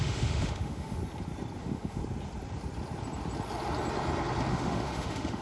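Diesel dump truck engine running, with wind rumbling on the microphone.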